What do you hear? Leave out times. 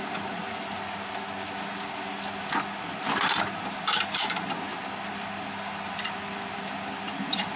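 Body filler file rasping across a flat aluminium casting in quick, regular back-and-forth strokes.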